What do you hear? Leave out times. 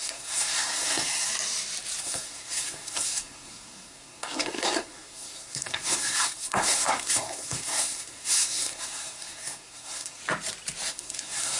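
Hands sliding, rubbing and pressing layers of cardstock and patterned paper on a craft mat as a layer is nudged straight.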